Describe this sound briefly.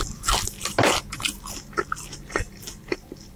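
A person chewing and crunching food right at a clip-on microphone, with fresh green herbs just bitten.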